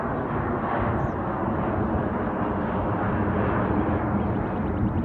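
Twin rear-engine regional jet climbing overhead after takeoff, its jet engines giving a steady, deep rushing noise that grows slightly louder about half a second in.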